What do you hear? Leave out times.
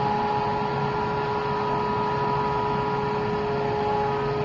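Vibratory stress-relief vibrator, an electric motor with eccentric weights clamped to a large welded steel structure, running with a steady electric hum and several high steady tones.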